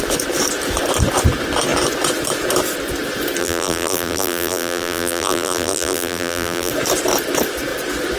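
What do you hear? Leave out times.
A puppy gnawing on a large chew bone: irregular clicks, crunches and scrapes of teeth on the bone. A faint reedy note runs under it, the puppy's breathing likened to a harmonica.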